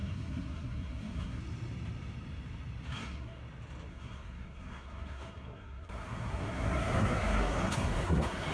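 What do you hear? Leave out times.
Freight wagons rolling past on the rails: first a quieter low rumble.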